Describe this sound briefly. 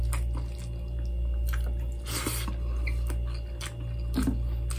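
A person chewing and biting food close to the microphone, with small clicks and wet mouth sounds while eating by hand.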